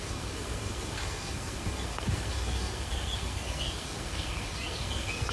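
Outdoor ambience of wind rumbling on the microphone, with birds chirping in quick, short high notes through the second half.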